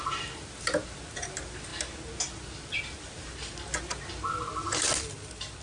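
Sounds from caged puter pelung doves: short calls and scattered clicks, with a loud brief clatter about five seconds in.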